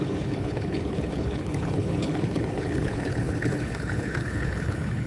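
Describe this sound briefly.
Model railway train running past: a steady motor hum with the wheels clicking over rail joints and pointwork.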